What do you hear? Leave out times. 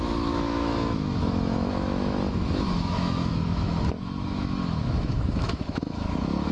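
2010 Yamaha WR250R's 250 cc single-cylinder four-stroke engine being ridden on a dirt trail, its revs rising and falling over and over as the throttle is worked and gears change.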